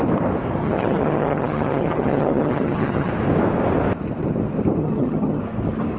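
Wind buffeting the microphone over water rushing past the hull of an E-scow sailboat moving fast. The noise drops abruptly to a slightly lower, duller level about four seconds in.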